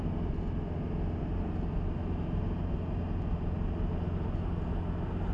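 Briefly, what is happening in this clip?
Steady engine drone and road noise inside the cab of an old converted-bus camper driving at a constant road speed, with the low hum of the engine holding one pitch throughout.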